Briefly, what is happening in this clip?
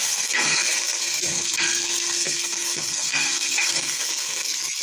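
Sliced onions sizzling in hot cooking oil in a steel pot, stirred with a metal ladle that clinks and scrapes against the pot several times.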